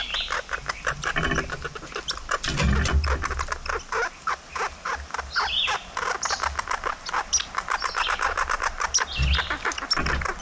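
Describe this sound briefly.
Small woodland birds chirping in short calls, over a fast, dense ticking. A few low thumps come through.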